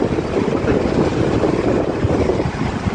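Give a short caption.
Wind buffeting the phone's microphone: a loud, uneven low rumble that flutters without any steady pitch.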